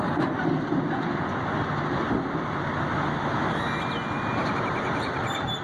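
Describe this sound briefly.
A big flock of birds chirping and chattering together in a tree, a dense unbroken din, over the steady rumble of idling trucks.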